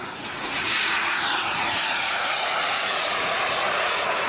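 Engines of a large radio-controlled model Messerschmitt Me 262 at full power during take-off and climb-out. The sound swells to loud within the first second, then becomes a high-pitched whine whose pitch slides steadily downward as the model passes.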